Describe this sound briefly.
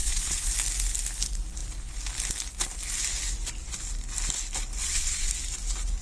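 Hands squishing and pressing slime, making rapid, irregular crackling pops and clicks.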